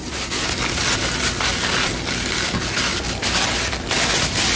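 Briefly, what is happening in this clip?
Plastic bags rustling and shelled nuts (walnuts, pecans and macadamias) being tipped and rattling into a glass bowl. The sound comes in several stretches with brief lulls between them.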